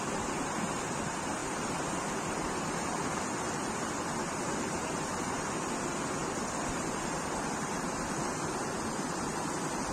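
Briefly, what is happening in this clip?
Shallow rocky stream rushing over boulders in small rapids: a steady, even rush of water.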